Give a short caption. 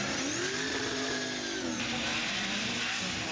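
Drift cars' engines revving, rising and falling in pitch again and again, with some tyre squeal.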